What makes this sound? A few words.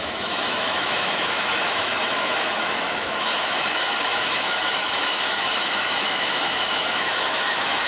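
diesel locomotive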